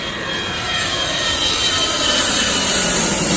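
Airbus A320-214's CFM56 turbofan engines at takeoff thrust as the jet climbs out directly overhead. A jet roar grows steadily louder, with engine whine tones sliding down in pitch and hiss building high up toward the end.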